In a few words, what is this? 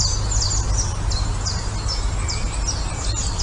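songbird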